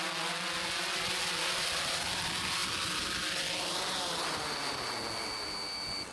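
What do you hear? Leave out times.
Remote-controlled camera drone's motors and propellers heard from the onboard camera, running steadily in flight with a wavering hum.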